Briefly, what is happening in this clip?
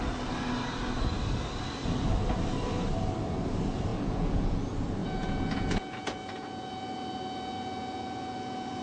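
Cat 323 hydraulic excavator working a slope: a steady machine hum with fixed tones.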